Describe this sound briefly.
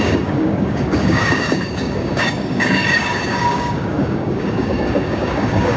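Freight train of tank cars and covered hoppers rolling past close by: a steady rumble of steel wheels on rail, with high metallic wheel squeal coming and going several times.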